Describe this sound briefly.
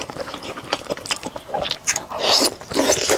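Close-miked eating: wet, sticky chewing and biting on sauce-glazed grilled eel.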